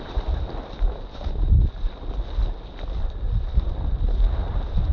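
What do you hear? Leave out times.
Wind buffeting the camera microphone, with dry prairie grass rustling and swishing against the walker as he pushes through it on foot.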